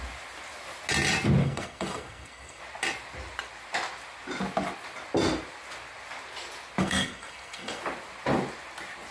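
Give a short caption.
Serving spoons clinking and scraping against aluminium pots and a plate as food is dished up, in scattered knocks.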